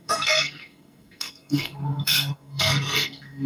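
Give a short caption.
Metal fork clinking and scraping against a plate in short, irregular taps while eating.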